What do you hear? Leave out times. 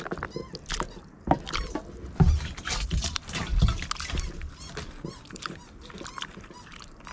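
Water pouring and splashing from a plastic jerrycan while a bowl is rinsed, with scattered knocks of the bowl on rock.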